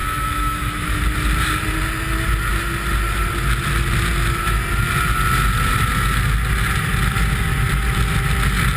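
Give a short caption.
Snowmobile engine running at speed along a trail, its note wavering, with wind rumbling on the microphone.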